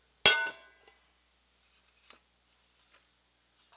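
Communion ware clinks once, sharply, about half a second in, with a short ringing tail, followed by a few faint ticks and clicks as it is handled.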